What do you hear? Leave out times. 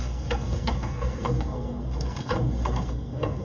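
Egg frying in a skillet, a steady sizzle, with a few light taps and knocks from food being handled.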